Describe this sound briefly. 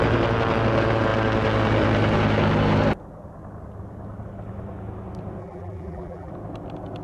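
Firefighting helicopters flying water buckets.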